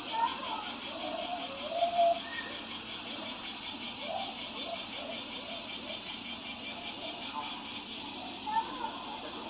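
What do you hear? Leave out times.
Steady, high-pitched insect chorus, with faint voices of people underneath.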